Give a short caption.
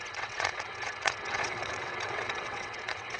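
Bicycle-mounted camera on a fast road descent: a steady rushing of road and air noise, with frequent sharp rattles and knocks as the mount shakes over the road surface.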